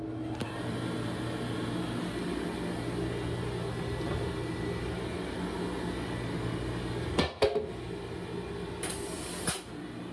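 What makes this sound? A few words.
hand dryer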